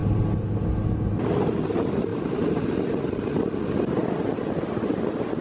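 Bass boat running at speed up the river: a steady outboard engine drone, and about a second and a half in a louder rush of wind and water takes over.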